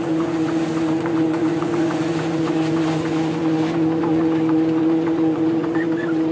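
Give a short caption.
Stationary threshing mill running at speed while sheaves are fed in: a loud, steady hum that holds one pitch, over a fine continuous rattle.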